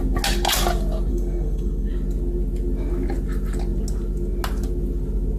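Two sharp knocks just before half a second in as a metal can of condensed soup is emptied over a glass baking dish, followed by faint soft scraping and squishing as the thick soup is spread over the meat with a utensil, over a steady low hum.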